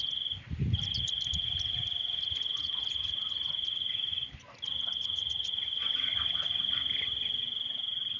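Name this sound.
insect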